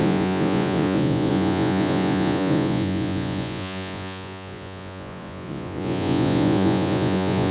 Daren St., 淡水區, New Taipei City - Construction noise
Traffic sound, Construction noise
Zoom H2n MS+XY
New Taipei City, Taiwan